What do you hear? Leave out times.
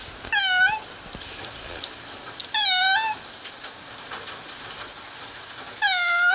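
Frightened cat meowing loudly while hiding from a thunderstorm.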